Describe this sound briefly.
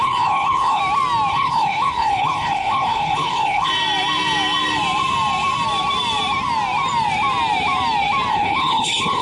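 Two vehicle sirens sounding together.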